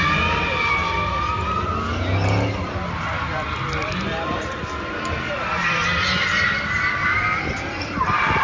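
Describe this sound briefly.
Car tyres squealing in long, drawn-out screeches, three in all, with engine noise under them.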